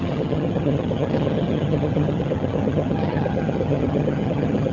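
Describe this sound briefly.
A MAN NL323F (A22) diesel city bus running as it creeps slowly forward along the bus stop, a steady low engine rumble mixed with traffic.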